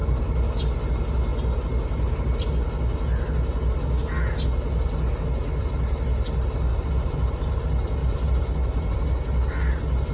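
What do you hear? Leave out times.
KTMB Class 26 diesel locomotive running with a steady low rumble as it hauls flatbed wagons away.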